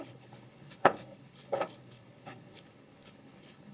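A plastic utensil scraping and tapping against a clear plastic phone case in a glass dish as baking soda is spread over it. There are a few short scrapes, the loudest about a second in, then lighter scratchy strokes.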